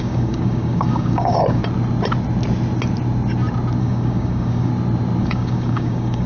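Porcelain trinket box and lid being handled: a few scattered light clicks as glazed porcelain touches porcelain, over a steady low hum. About one and a half seconds in comes a brief voice-like sound, the loudest moment.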